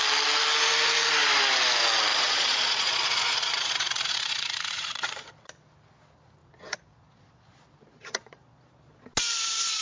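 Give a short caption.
An angle grinder with a sanding disc sands the wooden chopping block.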